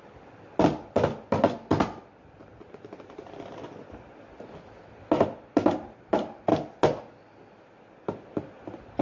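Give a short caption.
A toddler drumming on a cardboard carton with his hands, as if playing tabla.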